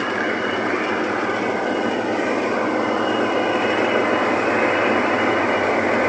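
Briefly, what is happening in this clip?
Diesel freight locomotives (EMD MP15AC and GE C30-7) rolling slowly past at close range, engines running and wheels on the rails in one steady, loud rumble.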